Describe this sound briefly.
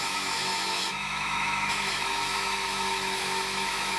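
A brush scratching briefly on an axe head in a steel tray.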